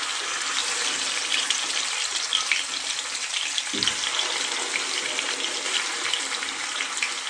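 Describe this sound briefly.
Masala-coated chicken drumsticks shallow-frying in oil in a nonstick wok: a steady crackling sizzle, with a few soft knocks scattered through it.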